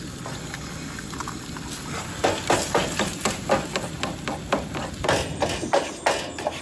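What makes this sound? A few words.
cooking spray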